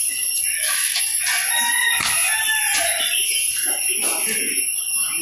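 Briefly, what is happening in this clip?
A rooster crowing.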